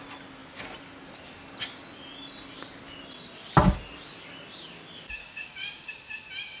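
Outdoor ambience of chirping birds and a buzzing insect, broken about three and a half seconds in by one heavy thump as a wooden log post is dropped upright into its hole. A quick, evenly repeated chirping sets in past the halfway point.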